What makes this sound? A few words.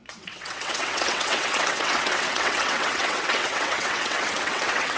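crowd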